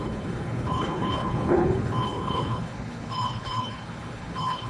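Alarm clock beeping: short runs of quick, high beeps that repeat about every second and a quarter. A brief, lower, unclear sound comes about one and a half seconds in.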